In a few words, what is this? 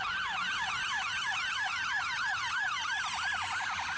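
siren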